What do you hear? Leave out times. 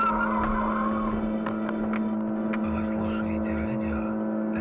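Car at speed with steady road noise.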